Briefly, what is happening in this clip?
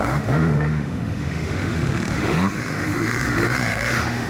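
Several motocross dirt bikes racing, their engines revving up and down over and over as the riders throttle on and off through the jumps, the pitch of the engines rising and falling.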